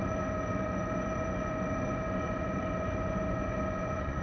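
Helicopter cabin noise: a steady low rumble with a constant high whine on top.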